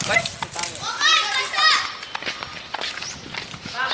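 Young people's voices calling out and chattering, with two loud, high-pitched shouts about a second in.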